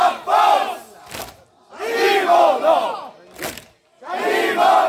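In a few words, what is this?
chanting crowd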